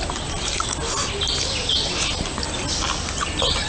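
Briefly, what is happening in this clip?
Outdoor rural ambience: birds chirping and calling on and off over a steady high-pitched insect drone. A few short clicks are heard.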